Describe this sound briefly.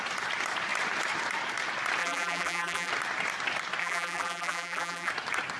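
Audience applauding.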